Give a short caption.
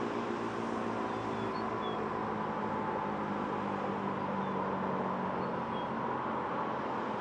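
ASC T-135 rotating tornado siren winding down after being switched off.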